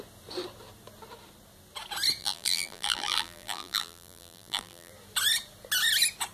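Hamsters squeaking as they fight: a run of sharp, high-pitched squeals, loudest near the end, after a single knock at the start.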